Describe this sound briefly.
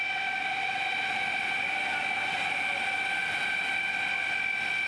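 A steady high-pitched whine holding one unchanging pitch, with faint voices beneath it.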